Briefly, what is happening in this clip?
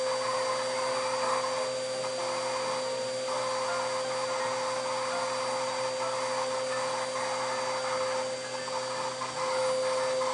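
A vacuum cleaner's motor running with a steady whine.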